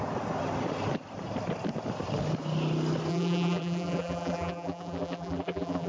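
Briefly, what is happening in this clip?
Wind buffeting and highway traffic noise through an open car window at speed.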